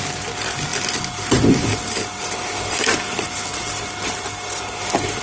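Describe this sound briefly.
Hair being cut and pulled off a vacuum cleaner's brush roll with a blade and rubber-gloved fingers: scattered small clicks, scrapes and rustles.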